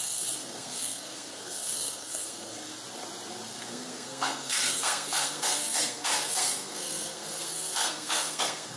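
A spoon scraping and scooping rice in a plastic food container: scattered light scrapes at first, then a quick run of about a dozen short, sharp scraping strokes from about halfway through.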